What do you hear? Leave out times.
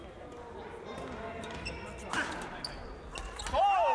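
Badminton doubles rally in a large sports hall: sharp racket strikes on the shuttlecock and footfalls on the wooden court floor, with players' short calls echoing.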